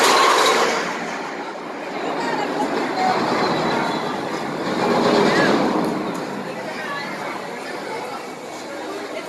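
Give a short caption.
Flywheel-launched shuttle loop roller coaster train running along its steel track.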